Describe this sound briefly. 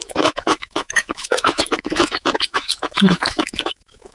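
Close-miked mouth sounds of chewing beef bone marrow, mixed with a thin stick scraping marrow out of the bone: a dense, irregular run of short clicks and smacks.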